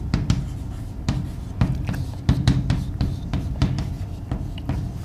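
Chalk writing on a blackboard: a quiet run of short taps and scratches as letters are written.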